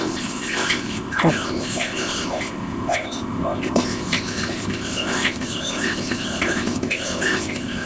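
A spoon stirring thickener into beef stew in a stainless steel saucepan, with frequent light clinks and scrapes against the pot, over a steady low hum.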